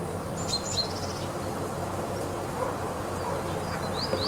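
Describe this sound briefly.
Small songbirds giving short, high chirps and calls, scattered irregularly throughout, over a steady background noise.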